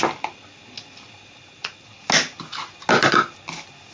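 Gingham ribbon being pulled off a plastic spool and handled, with a brief rustle at the start, a sharp snap about two seconds in and a quick cluster of clicks a second later.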